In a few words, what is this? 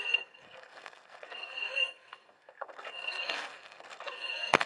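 winch cable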